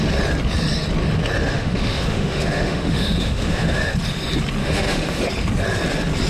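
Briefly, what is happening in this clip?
Wind noise on the microphone of a camera riding on a mountain bike, over steady rolling trail noise, with three sharp knocks from bumps.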